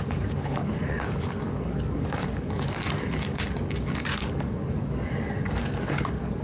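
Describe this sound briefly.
Sticker sheets and planner pages being handled, with stickers peeled from their backing: scattered small crinkles, peeling sounds and light taps at irregular times.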